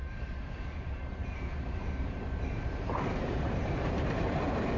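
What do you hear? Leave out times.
CN diesel-hauled freight train approaching and passing over a road grade crossing.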